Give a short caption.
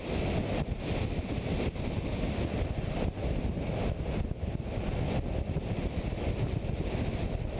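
RC airplane in flight: its motor and propeller running steadily, heard through the onboard camera with wind rushing over the microphone, a dense, unbroken noise.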